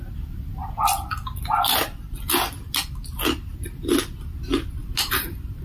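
Close-miked chewing and mouth sounds of someone eating rice and curries: wet smacks and small crunches, about two a second from about one and a half seconds in, over a steady low background hum.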